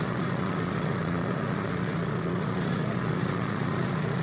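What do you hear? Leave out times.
Walk-behind snowblower's small gasoline engine running steadily.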